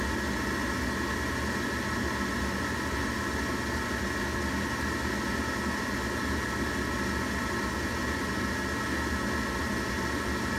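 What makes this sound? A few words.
furnace inducer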